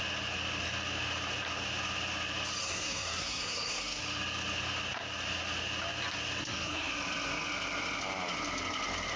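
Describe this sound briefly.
10-inch table saw running with a steady hum and whine, its blade cutting a groove part-way into a board fed along the fence.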